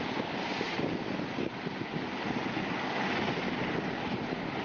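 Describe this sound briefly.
Boeing 757-24A(PF) freighter's twin turbofan engines at takeoff power during the takeoff roll: a steady jet roar.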